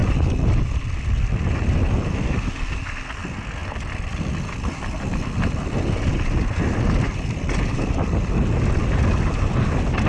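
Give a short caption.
Wind buffeting a GoPro Hero 7's microphone as a Whyte G-170 mountain bike rolls fast down a dirt and stone trail, with tyre noise and the bike rattling over bumps.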